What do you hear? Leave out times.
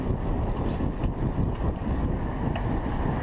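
Wind rushing over the microphone of a chest-mounted GoPro Hero 3 on a moving bicycle: a steady, loud roar of wind noise with a few brief swells.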